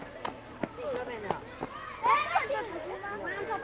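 Children's high-pitched voices calling out and chattering over one another, loudest about two seconds in, with a few sharp clicks in the first second and a half.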